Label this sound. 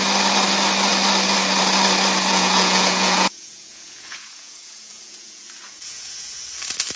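blender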